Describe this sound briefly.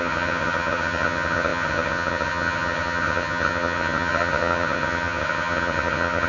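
Steady rushing of water in a boulder-strewn stream: an even, unbroken wash of noise.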